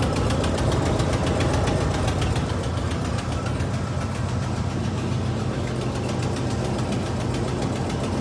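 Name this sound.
car engine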